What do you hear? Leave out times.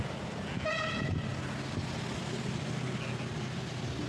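Steady outdoor background noise with a faint low hum.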